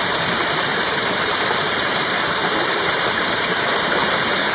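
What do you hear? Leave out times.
Small creek waterfall spilling over rock ledges into a pool: a steady rushing, splashing hiss that grows slowly louder.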